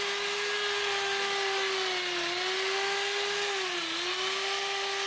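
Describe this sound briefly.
Electric hand drill spinning a buffing wheel against an aluminium motorcycle engine casing, polishing the metal.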